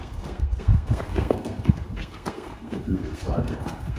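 Tennessee Walker mare's hooves stepping: a series of irregular, soft knocks as she walks up to the trailer.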